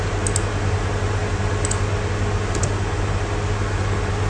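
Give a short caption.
Four short computer mouse clicks, each a quick double tick, over a steady hum and hiss from the recording setup.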